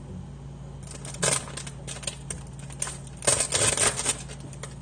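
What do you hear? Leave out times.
Thin plastic bag crinkling and rustling as it is handled, in two bursts.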